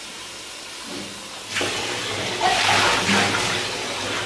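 Water pouring and splashing, starting about two seconds in and running for a couple of seconds.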